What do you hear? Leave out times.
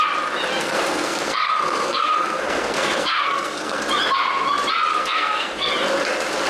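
A litter of young Belgian Malinois puppies yipping, barking and whining together: many short overlapping calls in quick succession.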